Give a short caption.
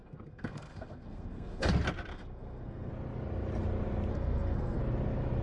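Steady low hum of the truck's DD15 diesel idling, heard inside the cab.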